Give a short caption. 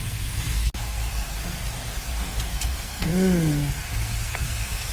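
Sliced mushrooms and jalapeños sizzling steadily on a griddle over gas burners, with a few clicks and scrapes from metal tongs and a fork as they are turned, early in the sound.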